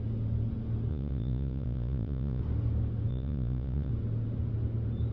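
KONE traction elevator car travelling upward, a steady low hum and rumble of the car in motion heard from inside the cab, with faint short high pips about every two seconds.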